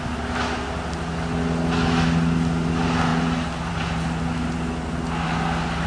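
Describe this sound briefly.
A steady engine hum that swells and fades at intervals.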